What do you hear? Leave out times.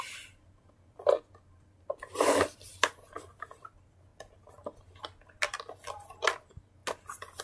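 A pink plastic toy convertible and a plush toy being handled: scattered plastic clicks and taps with short rustles as the toy's seatbelt strap is fastened.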